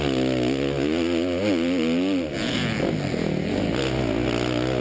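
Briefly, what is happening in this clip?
KTM MX2 motocross bike's engine at racing speed, revving up and dropping back again and again as the rider opens and closes the throttle and shifts through the gears, heard from a helmet-mounted camera with a steady rush of wind noise.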